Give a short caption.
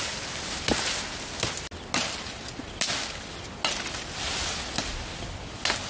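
A large knife chopping into a wooden tree branch.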